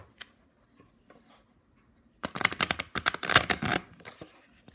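A deck of coated playing cards riffle-shuffled on a table: a fast run of card flicks lasting about a second and a half, starting about halfway through, with a few faint handling clicks before and after.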